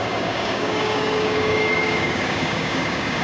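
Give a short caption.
A Toyota Corolla's 1.8-litre four-cylinder engine idling with the A/C on maximum, a steady drone with a faint constant whine, while R-134a refrigerant is being charged into the system through the low side.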